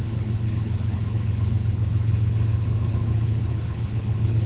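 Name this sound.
engine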